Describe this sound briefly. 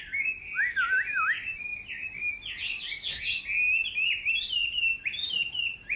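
Chinese hwamei (hoạ mi) singing loudly in long runs of fast, varied whistled phrases.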